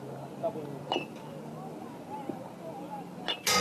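A metal baseball bat striking a tossed ball near the end, a sharp metallic ping with a brief ring. A single sharp click comes about a second in.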